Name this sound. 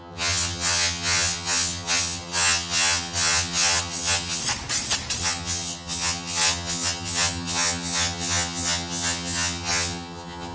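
spray can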